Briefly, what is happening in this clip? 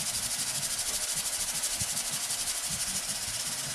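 Hand sanding of a helmet's horn plate with a sanding block: a rapid, even back-and-forth scratchy hiss, broken by a couple of brief pauses.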